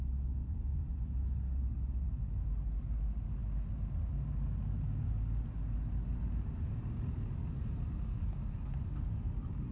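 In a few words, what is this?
truck engine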